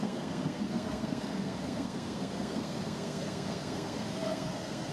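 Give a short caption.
Steady rumble of trains running on the rails as an orange UT-440 electric multiple unit passes close alongside on the adjacent track.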